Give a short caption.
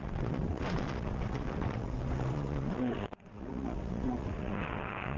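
Racing snowmobile engine at high revs as the sled skims across water, its pitch rising and falling with the throttle, over wind buffeting the microphone and the hiss of spray.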